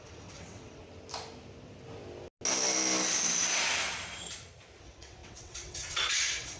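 Ryu RRH 26 rotary hammer (850 W) boring into a ceiling with an SDS core bit. About two and a half seconds in, a loud burst of motor whine and drilling lasts about a second, then dies away. A shorter burst comes near the end.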